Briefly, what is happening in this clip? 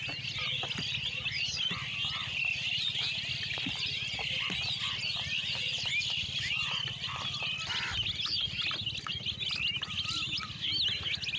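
A large brood of baby chicks peeping all at once: a constant chorus of many overlapping high-pitched cheeps.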